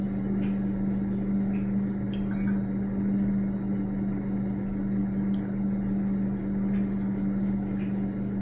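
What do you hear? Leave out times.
A steady low hum.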